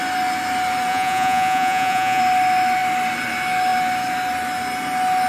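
Electrolux STK13 Power Speed corded stick vacuum running steadily on a rug: a constant motor whine over the rush of suction.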